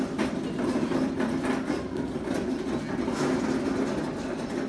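Steel lumber cart loaded with wood boards rolling on a concrete floor: a steady rumble from its casters, with light rattling from the frame and load.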